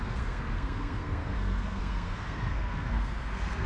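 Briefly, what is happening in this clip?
Steady city street traffic noise from passing cars, an even wash of sound with a deep rumble underneath.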